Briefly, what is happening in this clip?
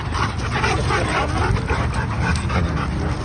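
Dogs panting quickly and rhythmically while they run and play.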